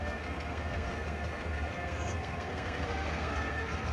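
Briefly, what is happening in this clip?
Diesel-electric locomotive X31 running, heard from inside its cab.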